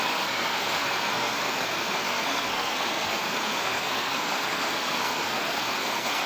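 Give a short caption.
Heavy rain pouring down steadily.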